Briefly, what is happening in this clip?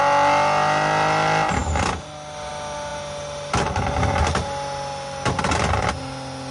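Infiniti Q60 engine through a Fast Intentions cat-back exhaust with 10-inch sport mufflers and full downpipes, idling between a series of short, sharp throttle blips.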